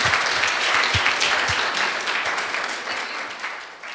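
Audience applauding at the end of a talk, a dense spatter of clapping that fades and then cuts off near the end.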